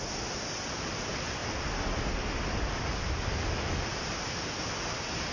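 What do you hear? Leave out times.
Wind rushing over the microphone of a body-mounted camera in freefall during a wingsuit jump.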